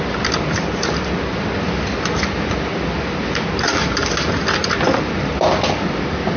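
Scattered sharp metallic clicks and clacks in small clusters, over a steady low hum: a bullpup 12-gauge shotgun being handled between shots.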